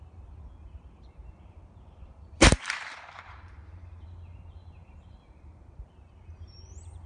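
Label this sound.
rifle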